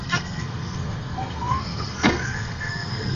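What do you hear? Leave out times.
Computer optical drive spinning up the disc a file is being opened from.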